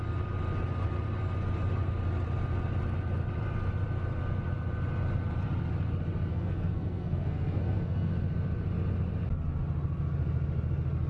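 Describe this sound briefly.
Mack R Series truck's Mack diesel engine pulling steadily at cruising speed, heard from inside the cab as a low drone with road noise.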